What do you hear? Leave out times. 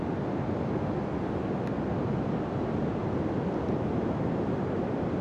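Ocean surf washing on a sandy beach, with wind, as one steady noise.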